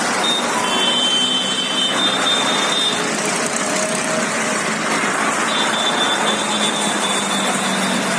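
A column of tractors driving past on a road, their engines making a steady, continuous traffic noise.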